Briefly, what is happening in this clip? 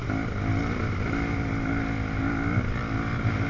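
Dirt bike engine ridden on a rough trail, its pitch rising and falling again and again as the throttle opens and closes, heard from the rider's helmet.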